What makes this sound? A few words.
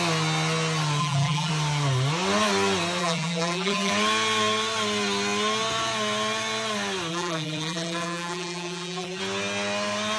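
chainsaw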